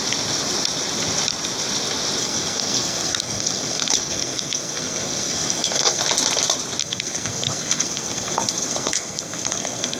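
Heavy rain falling steadily, a constant hiss, with scattered sharp taps and clicks that come thickest around five and a half to six and a half seconds in.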